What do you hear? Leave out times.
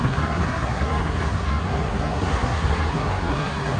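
Street traffic at a busy intersection: a steady rumble of scooter and car engines and tyres passing through.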